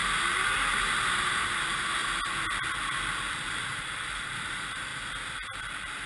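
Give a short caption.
2002 Yamaha SX Viper 700 snowmobile's two-stroke triple engine running along a snow trail at speed, under a loud rushing noise.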